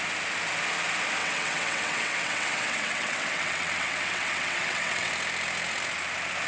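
Two tractor diesel engines, a Sonalika 745 and a Farmtrac 60, running loud and steady under load as they pull against each other on a chain in a tug-of-war. The engine note changes about three seconds in.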